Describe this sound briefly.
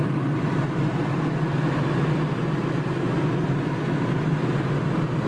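Helicopter in flight heard from inside the cabin: loud, steady engine and rotor noise that does not change.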